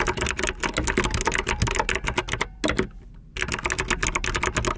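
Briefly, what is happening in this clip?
Fast typing on a keyboard with Kailh optical clicky switches.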